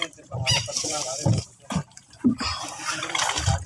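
Short wordless vocal sounds from men's voices, broken up, with a few sharp knocks in between.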